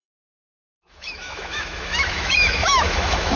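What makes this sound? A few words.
bird flock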